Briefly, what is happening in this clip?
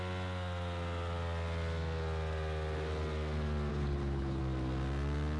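Dirt bike engine held at high revs during a burnout, the rear tyre spinning on concrete.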